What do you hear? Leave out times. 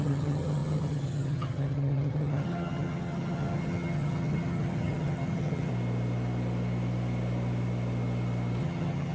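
Compact farm loader's engine running at a steady speed while the loader pushes manure along the alley with its scraper blade.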